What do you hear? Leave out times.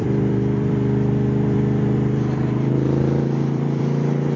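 Factory Five Cobra replica's Ford small-block V8, heard from its open cockpit: cruising steadily.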